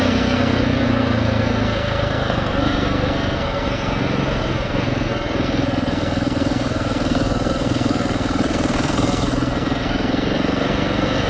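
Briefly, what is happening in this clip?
Motorcycle engine running under way on a gravel road.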